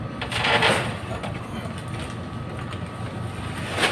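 Handling noise from wiring work: a short scraping rustle about half a second in and another starting just before the end, over a steady low rumble.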